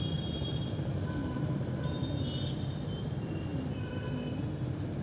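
Steady low rumble of town traffic, with several short high chirps and a faint tone that wavers up and down a few times.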